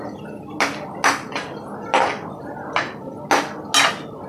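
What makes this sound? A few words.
spoon and pan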